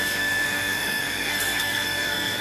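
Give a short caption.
Touchless automatic car wash machinery running: a steady high electric whine over a low hum.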